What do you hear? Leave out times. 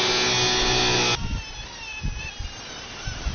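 A DeWalt 20V Max cordless angle grinder with a 4 1/2" cut-off wheel cutting through sheet metal.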